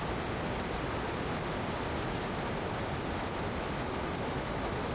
Oregon Coast Ocean
beach, coast, foley, noise, ocean, shore, textures